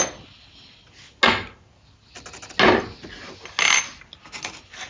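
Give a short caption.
Brass pen tubes, a pencil and a wooden pen blank handled and set down on a wooden tabletop: scattered clicks, taps and knocks, the loudest just before the change.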